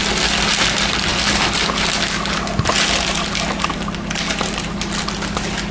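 Thin plastic deli bag crinkling and rustling in small irregular crackles as shaved roast beef is pulled out of it with a fork.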